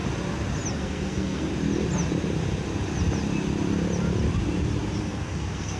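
Small birds chirping, short high falling notes every second or so, over a steady low rumble.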